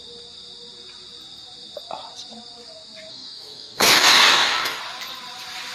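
A single hunting-rifle shot about three and a half seconds in, a sharp crack that dies away over about a second. Night insects chirp steadily underneath.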